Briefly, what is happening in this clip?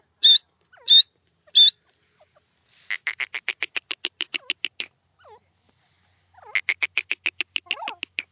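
Grey francolin calling.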